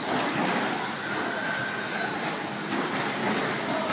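Radio-controlled short-course trucks racing: a steady mix of motor and tyre noise, with a sharp knock about half a second in and another near the end.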